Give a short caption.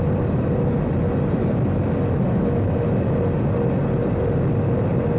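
Jet airliner on final approach heard from inside the cabin.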